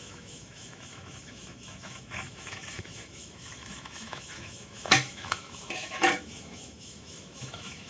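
Kitchen knife tapping and scraping on a tabletop as it cuts apart egg-carton cups of homemade solid fuel. About halfway through comes a quick cluster of four sharp knocks, the first the loudest.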